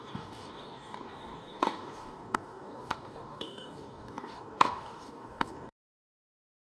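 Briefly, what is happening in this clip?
Tennis balls struck by racquets and bouncing on a hard court during a feeding drill.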